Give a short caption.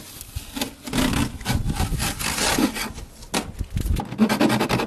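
Tape being peeled off a plastic fender flare: irregular ripping and rubbing strips.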